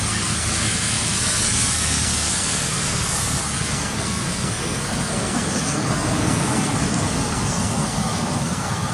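Steady low rumble of motor traffic, with a few faint, short, high chirps scattered through it.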